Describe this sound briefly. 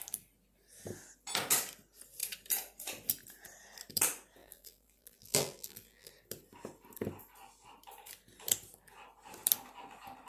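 Plastic LEGO bricks clicking and clattering as they are picked from a pile of loose pieces and pressed together by hand: irregular sharp clicks.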